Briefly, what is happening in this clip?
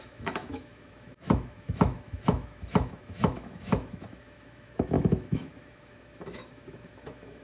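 Chef's knife slicing fresh ginger on a plastic cutting board: a run of sharp knocks, unevenly spaced, as the blade strikes the board, with a few louder ones.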